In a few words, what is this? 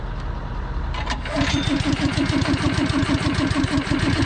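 small engine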